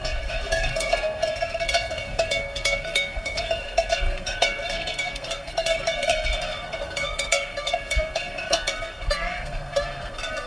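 Many sheep bells clanking and ringing at once, each at its own pitch, as a large flock of sheep moves along.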